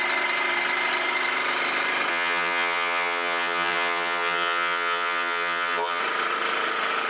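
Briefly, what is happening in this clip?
Wilesco D32 toy steam engine running steadily on live steam piped from a separate MSM 4-inch boiler, its flywheels spinning.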